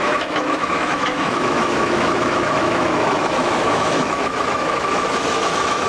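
Werner WF Trac forestry tractor's large Daimler-Chrysler diesel engine running steadily, with a high whine held over it.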